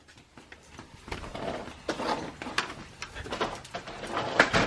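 Sliding patio door being slid open, with a run of rattling knocks and scrapes from the door and frame.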